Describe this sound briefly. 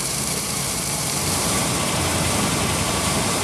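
CNC wire saw running steadily as it cuts a curved line through a thick granite slab, with cooling water spraying onto the cut and a steady hiss. The noise changes in tone abruptly several times.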